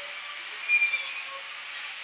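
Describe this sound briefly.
Angle grinder with a cut-off disc running at a high whine.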